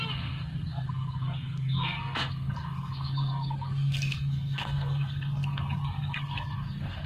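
Mouth sounds of a person eating mango and rice by hand: chewing, with sharp smacks or clicks now and then, over a steady low hum. Short chirping animal calls come and go in the background.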